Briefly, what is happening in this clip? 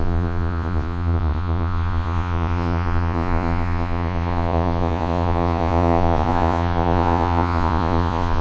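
Airport ambience.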